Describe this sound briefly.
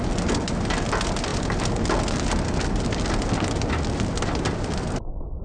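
Heavy rain pattering on a car's roof and windshield, heard from inside the vehicle as a dense hiss full of sharp drop hits.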